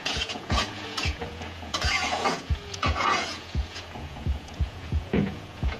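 A spatula stirring and scraping chopped onion, capsicum and tomato around a kadhai as they fry, with a sizzling hiss and sharp taps of the spatula against the pan about once or twice a second. A longer run of scraping comes about one and a half seconds in.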